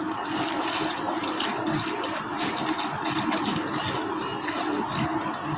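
Water poured from a jug over flattened rice (poha) in a steel mesh strainer as it is washed: faint trickling and splashing, with many small ticks as the wet flakes are stirred with a spoon.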